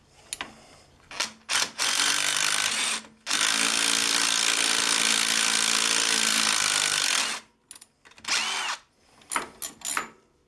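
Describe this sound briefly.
Cordless power tool spinning a socket to back out ATV suspension bolts held with blue thread locker: a few short bursts.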